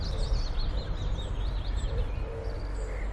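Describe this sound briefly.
Birds chirping and singing lineside over a low rumble that slowly grows louder as a Grand Central Class 180 Adelante diesel multiple unit approaches.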